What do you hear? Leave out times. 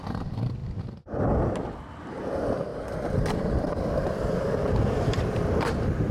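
Skateboard wheels rolling on concrete, broken by repeated sharp clacks of tail pops and landings, with a long scraping stretch of the board grinding or sliding along a ledge.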